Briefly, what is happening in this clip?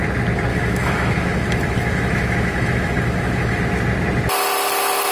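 Tow truck's engine idling steadily.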